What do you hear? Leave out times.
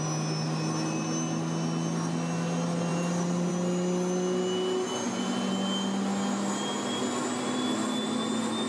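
Eurocopter SA-332L1 Super Puma's Turbomeca Makila turboshaft engines spooling up during start, heard from the cockpit: a loud turbine whine with several tones rising slowly and steadily in pitch over a continuous rush.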